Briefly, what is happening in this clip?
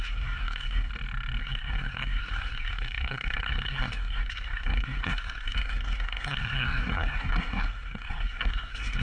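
Downhill mountain bike descending a rough trail, heard through the riding cameras' own microphones.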